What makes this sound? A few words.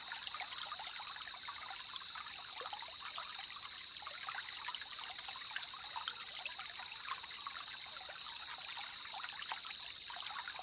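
water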